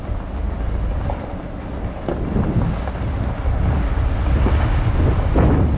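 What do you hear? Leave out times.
Heavy wind buffeting the microphone, with a low rumble underneath that surges unevenly.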